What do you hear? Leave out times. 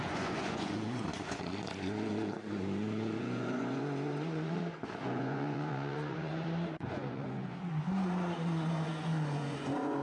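A Mitsubishi Lancer Evolution rally car's turbocharged four-cylinder engine is driven hard, the revs climbing and dropping at each gear change as it comes past.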